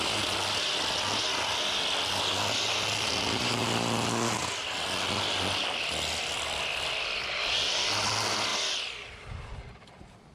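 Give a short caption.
Husqvarna 325iLK string trimmer with its two-stroke engine held at full throttle, the spinning line cutting along a concrete walkway edge.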